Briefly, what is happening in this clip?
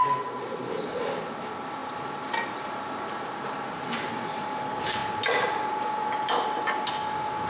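Wood lathe running with a steady whine while a turning tool takes short, intermittent cuts on the spinning wooden goblet.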